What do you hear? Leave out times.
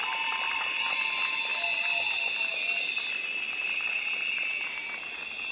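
A rally crowd blowing whistles: several high whistle tones held together.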